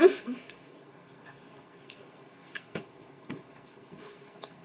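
A short falling groan at the start, then quiet with a handful of faint, scattered clicks and mouth noises while very sour bubble gum is chewed.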